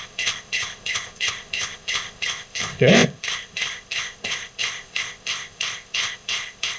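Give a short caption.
Five mechanical metronomes ticking faintly on a shared board that rests on rolling cans, heard through a video played over a video call. Their ticks start out of step and fall into one even beat as the coupled metronomes synchronise in phase.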